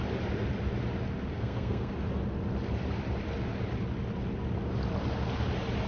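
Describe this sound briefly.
Ocean surf washing onto a sandy beach.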